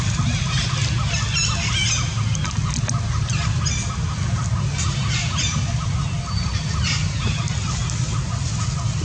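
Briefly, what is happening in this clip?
Scattered short, high animal calls over a steady low rumble and a fast, even ticking.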